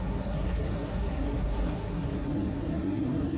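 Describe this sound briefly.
Interior sound of a Wright StreetLite single-decker bus on the move: a steady running whine over a low rumble.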